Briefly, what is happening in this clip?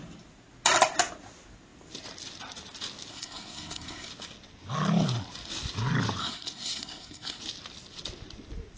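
Two dogs play-fighting, with short low growls.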